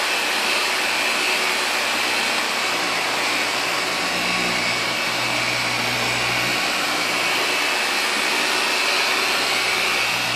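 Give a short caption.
Electric car polisher with a microfiber cutting pad running steadily against painted bodywork, a continuous motor whine. It is the cutting stage of paint correction, the pad working McKee's 37 Fast Compound into the paint to take out scratches and swirl marks.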